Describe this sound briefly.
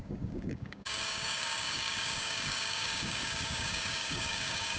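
Hand-held Dremel rotary tool with a small cutting bit running steadily at high speed, cutting a groove along a coastal agave stalk.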